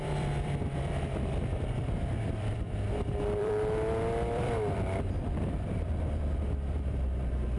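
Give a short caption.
Porsche 997.2 Carrera GTS 3.8-litre flat-six exhaust heard at the quad tailpipes on the move.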